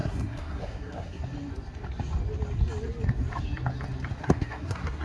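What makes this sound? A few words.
horse hooves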